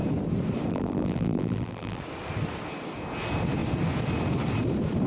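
Steady jet airliner engine noise at an airport: a continuous roar with a hiss that swells about three seconds in, mixed with gusty wind rumble on the microphone.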